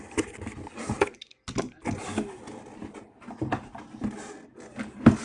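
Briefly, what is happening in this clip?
Cardboard box and packing being opened and handled by hand: irregular rustling and scraping with scattered sharp clicks and knocks.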